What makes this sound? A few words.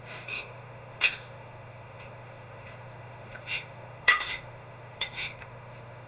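cutlery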